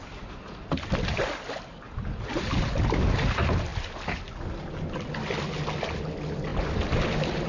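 A hooked red drum thrashing and splashing at the water's surface as it is fought in and scooped into a landing net, loudest about two and a half to three and a half seconds in, over low wind rumble on the microphone.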